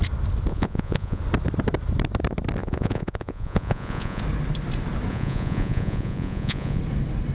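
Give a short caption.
Car driving along town streets, heard from inside: a steady engine hum and road noise.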